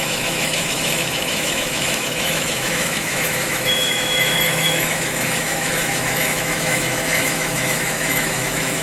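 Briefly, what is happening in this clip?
Variable data numbering and perforating machine (Origami VDP 15) running steadily, feeding paper forms through its print heads with an even mechanical whir.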